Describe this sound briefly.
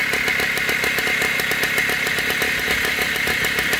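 Yamaha 5 hp air-cooled outboard engine running.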